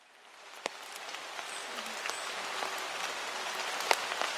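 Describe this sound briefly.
Steady rain pattering, with sharper taps of single drops now and then.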